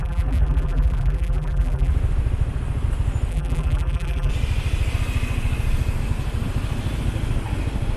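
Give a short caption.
Motorcycle engine idling while stopped at a traffic light, a steady low rumble mixed with the sound of surrounding traffic.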